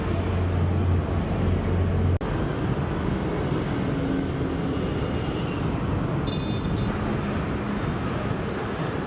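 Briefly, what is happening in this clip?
Street traffic noise with voices in the background and brief high beeps, like horn toots, now and then.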